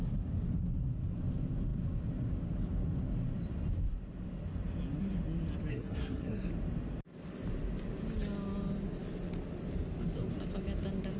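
Steady low rumble of road and engine noise inside a moving Toyota car's cabin. The sound cuts out for a moment about seven seconds in, and faint voices are heard in the cabin after it.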